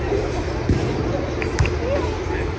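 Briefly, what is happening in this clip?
A volleyball being struck by players' hands and arms.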